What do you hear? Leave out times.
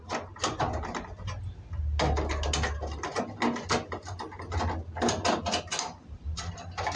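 Screwdriver turning screws in a gas stove's sheet-metal frame: a run of irregular metal clicks and scrapes, denser in some stretches. A low rumble comes and goes beneath them.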